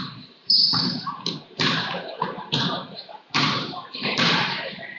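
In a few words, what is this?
basketball game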